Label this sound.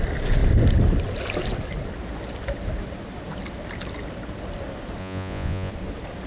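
wind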